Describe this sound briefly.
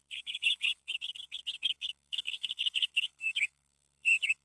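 A small songbird singing: short phrases of rapid chirps and trills, repeating with brief pauses, over a faint steady low hum.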